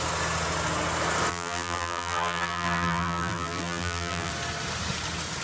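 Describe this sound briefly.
Tractor engine working under load as it pulls a seven-furrow AH Hubert reversible plough through the soil.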